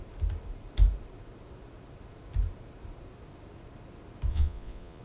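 A handful of scattered keystrokes on a computer keyboard, the sharpest about half a second in, while the command to program the microcontroller through the debugger is entered.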